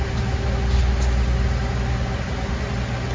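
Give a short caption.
A steady low mechanical hum, with a dozen or so light, sharp metal clicks and taps scattered through it as a dial indicator on its bridge and a piston are handled on a bare cast-iron V8 engine block.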